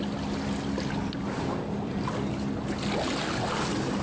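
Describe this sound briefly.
Wind buffeting the microphone over a steady low engine hum, with scattered small knocks.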